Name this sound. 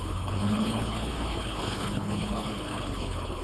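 engine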